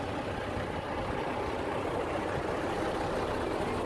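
Diesel engine of a vintage ERF articulated lorry running steadily as it drives slowly past, growing a little louder toward the end.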